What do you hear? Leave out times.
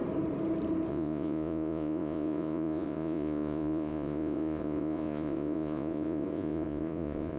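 Tour boat's engine running under way.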